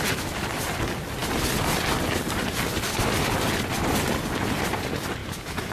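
Dome tent buffeted by strong gusting wind: the nylon fly and walls flap and snap irregularly over a steady rush of wind.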